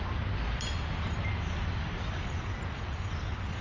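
City street background noise: a steady low rumble, with one faint click about a second in.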